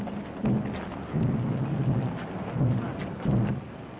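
Wind buffeting an outdoor microphone: irregular heavy low rumbling gusts, easing off near the end.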